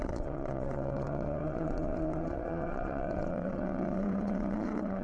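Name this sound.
race car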